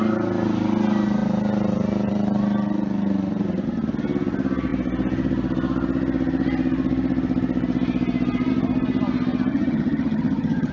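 Kawasaki Ninja sport bike's engine running, settling about three and a half seconds in into a steady idle with an even, rapid pulse.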